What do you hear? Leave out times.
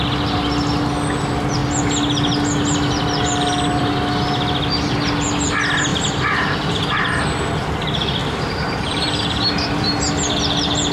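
Several small birds chirping and singing in quick, high repeated notes.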